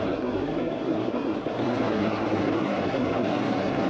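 Glacier Express train running along the track: a steady rumble of wheels on rails. It gets a little louder about two seconds in.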